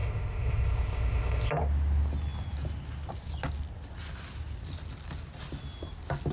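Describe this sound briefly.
Hands rubbing dried herbs into raw lamb and bull testicle pieces on a steel tray, with soft wet handling of the meat and a few knocks.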